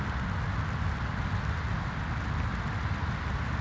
Contención Island Day 16 inner south - Walking to the sounds of Contención Island Day 16 Wednesday January 20th
The Poplars High Street Duke’s Moor Town Moor
The stream is full
jackdaws and crows walk the sodden moor
A flock of black-headed gulls
loafs by a large puddle
they lift and drift off as I approach
A mistle thrush flies off
low
then lifts into a tree
Starlings sit
chatter
and preen
in a short break in the rain
There is enough traffic
to make a constant noise
three 10.00 busses
each empty